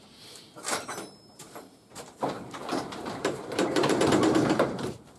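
Up-and-over garage door being raised: a few knocks and clatters, then a loud rattling run of about a second and a half near the end as it rolls open on its tracks.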